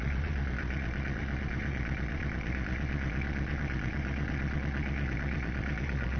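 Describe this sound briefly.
Daedong 35-horsepower tractor's diesel engine running steadily at idle.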